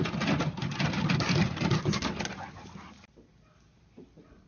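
A dog moving on a wooden dock: a fast run of knocks and scuffs for about three seconds that fades, then cuts off to quiet room tone.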